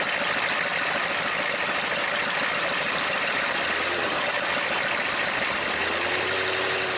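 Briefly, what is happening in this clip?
Rebuilt Chevy 6.5 turbo-diesel V8 running on its test run, idling steadily.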